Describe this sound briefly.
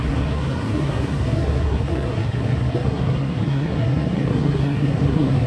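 Outdoor town-square ambience.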